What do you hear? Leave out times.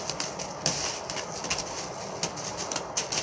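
Rustling and crinkling of clothes and a plastic bag as a ferret digs through a drawer.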